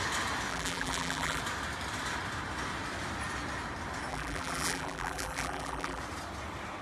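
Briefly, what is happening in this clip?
Freight train's cars (gondolas, tank cars and covered hoppers) rolling past on steel wheels: a steady rolling rumble with a few sharp clacks.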